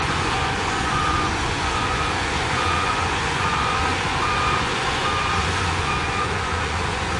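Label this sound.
reversing alarm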